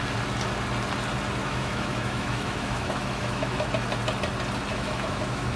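Chicken and mushrooms sizzling steadily in a frying pan with scattered faint crackles as double cream is poured in over them, over a constant low hum.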